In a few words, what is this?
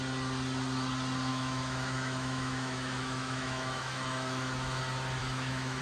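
hum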